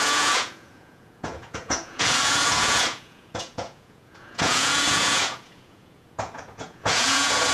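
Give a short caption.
Cordless drill-driver running in short bursts to back out screws from a server's sheet-metal chassis.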